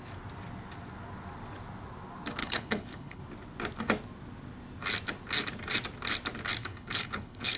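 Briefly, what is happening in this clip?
Ratchet handle on a 10 mm socket clicking in quick, even runs while it tightens bolts into a plastic trunk base plate.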